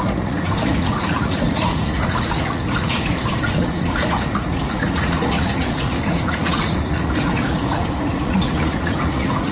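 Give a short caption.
Kitchen tap running steadily, the stream splashing over hands and eggs being scrubbed with a sponge and dripping into a basin of eggs in the sink. A few small knocks.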